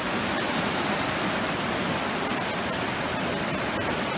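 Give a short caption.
Steady rushing noise at a fairly loud level.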